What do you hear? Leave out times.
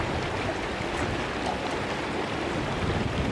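Shallow stream running over stones.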